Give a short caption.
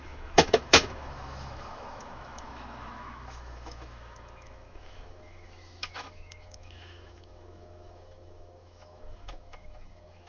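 Grey plastic junction-box lid being fitted by hand.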